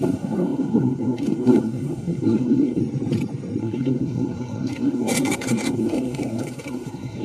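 Motorboat engine running steadily, with wind and water noise, heard from on board.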